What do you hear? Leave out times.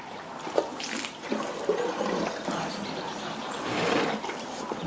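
Water splashing and gurgling at an elephant waterhole, coming in swelling gushes.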